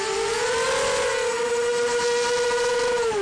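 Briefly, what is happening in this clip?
ZMR250 racing quadcopter's four BE1806 brushless motors and propellers whining as it flies, heard from the onboard camera.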